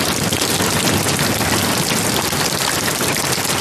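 Steady water sound: a dense patter of small drops and splashes, which cuts off abruptly at the very end.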